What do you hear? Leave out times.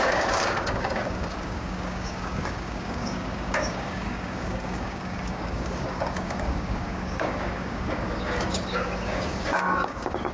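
Kubota diesel engine of a Hog Pump HP-20T4 grout pump idling steadily.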